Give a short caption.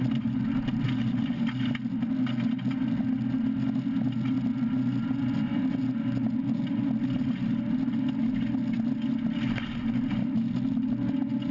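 Citroën SM Bandama rally car's Maserati V6 running hard at a fairly steady high speed, heard loud from inside the stripped cabin.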